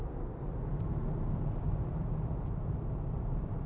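Car cabin noise while driving: a steady low rumble of road and engine noise heard from inside the moving car.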